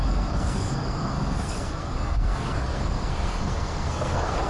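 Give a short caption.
River water sloshing and swishing around a wading angler.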